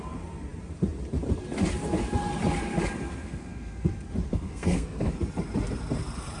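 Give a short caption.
Passenger train running past close by.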